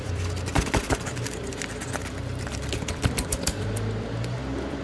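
Sharp clicks and taps of cat food being served onto a foam tray: three quick taps about a second in, then a run of four or five more a little past three seconds in, over a faint low hum.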